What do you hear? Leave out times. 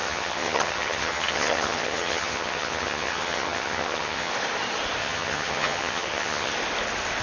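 River Tees running over rocks below, a steady rush of water.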